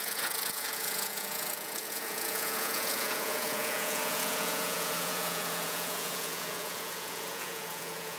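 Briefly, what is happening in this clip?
Bobcat T190 compact track loader's turbo diesel running hard while its Brushmonster rotary cutter shreds brush and saplings, with dense crackling and splintering of wood over a steady engine and cutter drone.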